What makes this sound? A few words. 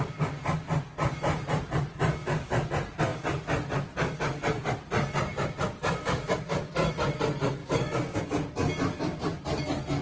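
steam locomotive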